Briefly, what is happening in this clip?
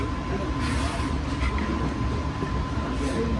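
Steady low background rumble with a thin, steady high tone running through it, and a few faint clicks.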